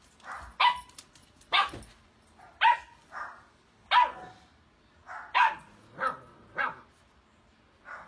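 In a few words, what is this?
dog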